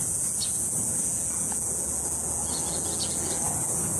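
Steady high-pitched insect chorus, unbroken throughout, with a few faint short bird chirps over it.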